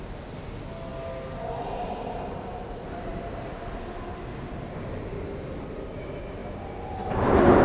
Lithuania, Vilnius, workers in cathedral
cathedral ambience and workers noises
Vilnius district municipality, Lithuania